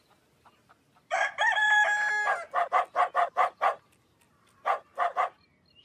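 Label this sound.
rooster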